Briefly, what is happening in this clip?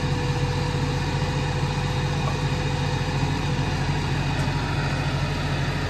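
Car engine running steadily with an even low hum and a couple of faint clicks.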